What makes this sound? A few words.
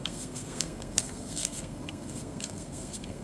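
paintbrush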